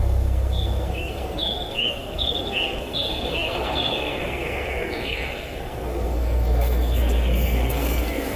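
A bird calling repeatedly: each call is a short high note dropping to a lower one, about once a second for several seconds, over faint outdoor background noise. A low rumble comes in about two-thirds of the way through.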